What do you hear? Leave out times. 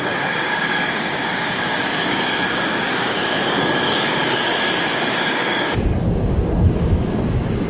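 F-22 Raptor's twin Pratt & Whitney F119 turbofan engines, heard in three cut-together shots. First comes the rumble of a takeoff.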